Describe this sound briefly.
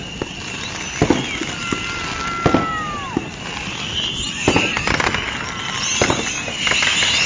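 Consumer fireworks going off: scattered bangs and pops at irregular intervals.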